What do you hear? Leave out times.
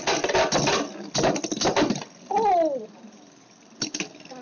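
Two Beyblade Metal Fusion spinning tops, Lightning L-Drago and Storm Pegasus, battling in a red plastic stadium, their metal wheels clacking against each other and the bowl in repeated sharp bursts.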